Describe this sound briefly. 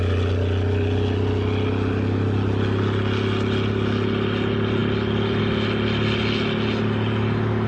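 Case 2294 tractor's six-cylinder turbo diesel pulling a loaded forage wagon, under heavy load and blowing black smoke.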